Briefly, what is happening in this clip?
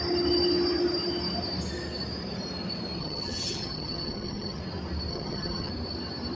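Metrolink commuter train pulling into a station cab car first.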